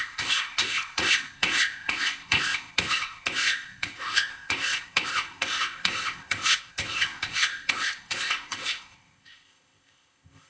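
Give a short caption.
A hand file rasping across the teeth of a steel brushcutter grass blade clamped in a vise, sharpening its cutting edges.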